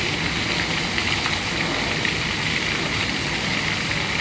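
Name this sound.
ambient noise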